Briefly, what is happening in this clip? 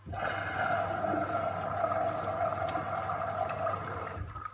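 LG TurboWash front-loading washing machine in its fill stage.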